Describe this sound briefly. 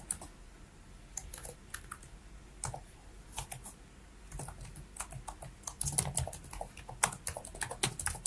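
Computer keyboard typing: runs of fast, irregular keystrokes with a few short pauses between them.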